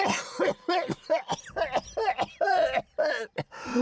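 A man coughing and clearing his throat, broken up with short bits of speech.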